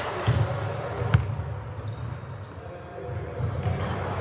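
A basketball bouncing on a gym floor: two thuds about a second apart, the second one sharp. Later there is a thin high squeal, over the general hubbub of the gym.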